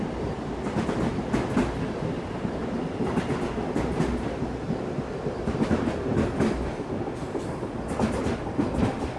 the same sound that cradles you into sleep and wakes you up, endless bulgarian railroad impressions, tacted by a fractal beauty of never equal repetition.